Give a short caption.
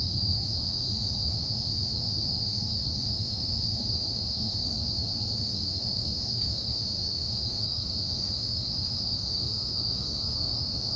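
Industrial production noise: a steady low-pitched rumble with a constant high hiss above it, unchanging throughout.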